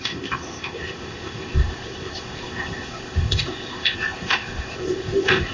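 Sparse light clicks and taps of small objects being handled, a few seconds apart, with the sharpest click about five and a half seconds in.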